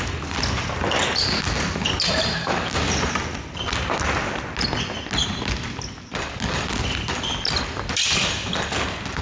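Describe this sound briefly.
Basketballs bouncing on a wooden gym floor in repeated dribbles, each a sharp thud, with short high squeaks scattered between them.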